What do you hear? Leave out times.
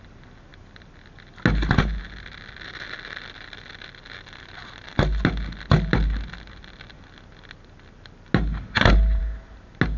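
Aerial fireworks shells bursting overhead: a string of sharp booms at uneven intervals, some in quick pairs, each trailing off in a short rumble.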